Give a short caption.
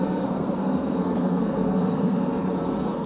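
Steady road and engine noise inside a car's cabin at highway speed.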